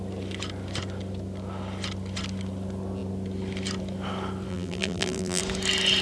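A faint, steady low hum with a few light clicks. A thin high tone comes in near the end.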